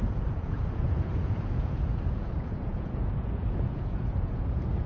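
Steady outdoor rushing noise with a low rumble: wind on the microphone together with sea water washing against the rocks of a jetty.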